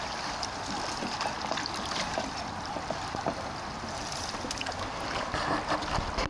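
Water lapping and trickling around a canoe on the river, with small splashes and drips from paddle strokes. It cuts off abruptly with a click near the end.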